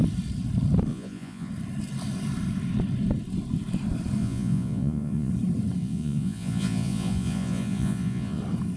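Harbour tug's diesel engines running as it pushes against a container ship's hull: a steady low rumble, with wind buffeting the microphone.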